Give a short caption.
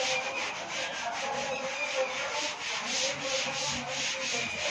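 A chalkboard being wiped with an eraser.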